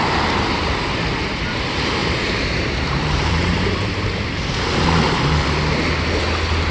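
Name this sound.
waves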